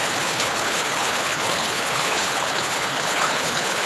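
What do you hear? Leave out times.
Steady rain falling onto wet ground and puddles: an even hiss of splashing drops with scattered sharper drop ticks.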